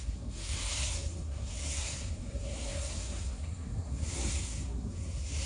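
A high, insect-like hiss swelling and fading roughly once a second, over a steady low rumble on the microphone.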